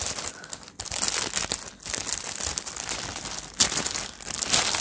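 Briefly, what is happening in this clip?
Clear plastic bag being crinkled and squeezed by hand right at the microphone: an irregular run of crackling broken by a few brief pauses.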